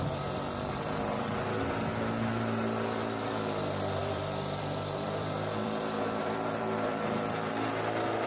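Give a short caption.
Tomos push mower's UMO petrol engine running under load as it cuts long grass, its pitch wavering up and down as the load changes.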